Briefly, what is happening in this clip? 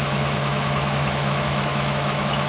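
A steady low hum with a faint hiss.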